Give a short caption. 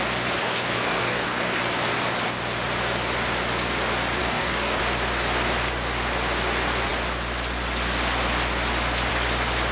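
Steady rain falling, with a steady low hum underneath.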